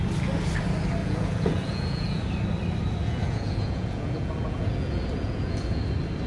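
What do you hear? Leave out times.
Street traffic running steadily.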